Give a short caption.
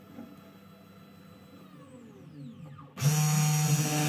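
Small desktop CNC milling machine drilling a ping pong ball. The axis motors whine in gliding pitches as the head moves.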